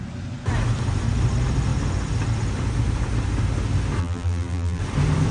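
Classic muscle-car engines rumbling at low speed as the cars roll past, a deep, steady exhaust note. It comes in suddenly and louder about half a second in.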